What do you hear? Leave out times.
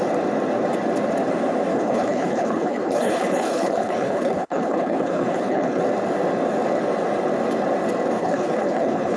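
Steady rush of a fume extractor drawing air through a flexible foil duct.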